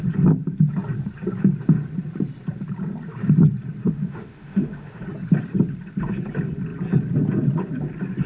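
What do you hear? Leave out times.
River water rushing and slapping against the hull of a rowed boat, with irregular short knocks and splashes, including an oar blade dipping into the water.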